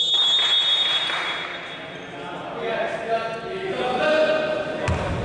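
A referee's whistle blown in one long, loud blast that fades out over about two seconds. Voices and a basketball bounce follow, echoing in the hall.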